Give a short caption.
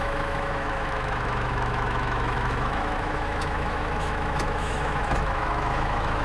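Tractor diesel engine running, heard from inside the cab.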